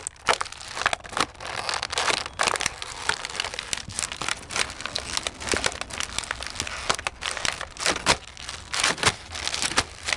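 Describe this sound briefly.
Justin Stampede leather cowboy boots stomping on and grinding an empty clear plastic pastry container against concrete. The thin brittle plastic crunches and crackles continuously, with many sharp cracks as it splits and flattens.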